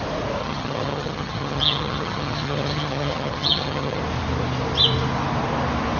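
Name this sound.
bird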